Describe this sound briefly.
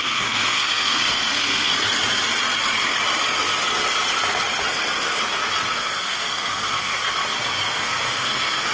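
Electric model locomotives running along model railway track, giving a steady high whirring hiss with scattered faint clicks.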